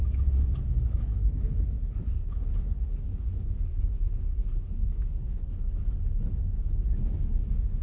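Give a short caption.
Low, steady rumble of a car driving slowly, heard from inside the cabin: engine and tyre noise on a rough street.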